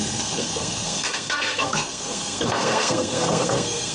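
Steady hiss of steam in the engine compartment of GWR Steam Railmotor No. 93, with a few sharp metallic clanks and scrapes of tools on the footplate by the firebox, about a second in and again near the middle.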